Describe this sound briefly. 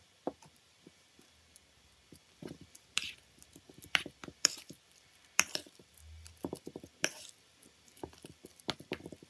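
Metal spoon stirring mashed potatoes in a stainless steel bowl.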